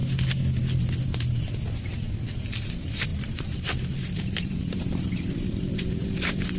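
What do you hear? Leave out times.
A steady high-pitched drone of insects.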